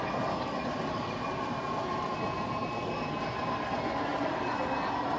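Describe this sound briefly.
Model steam locomotive and its passenger cars running along the layout track.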